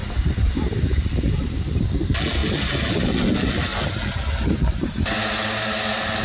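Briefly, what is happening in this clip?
Large multirotor crop-spraying drone hovering while it sprays, heard as a low, uneven rumble of rotor noise.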